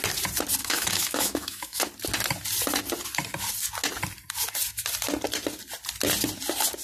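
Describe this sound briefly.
Thin HDPE plastic bag crinkling and rustling as it is handled and pulled off a hair dryer.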